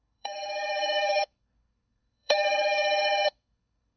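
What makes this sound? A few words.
telephone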